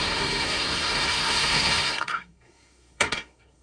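Cordless drill-driver running steadily for about two seconds, backing a machine screw out of a wooden loudspeaker's front baffle, then stopping. A short knock follows about three seconds in.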